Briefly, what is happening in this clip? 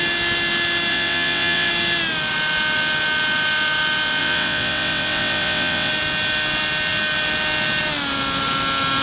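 An EPP foam FPV plane's electric motor and propeller in flight, heard from the onboard camera.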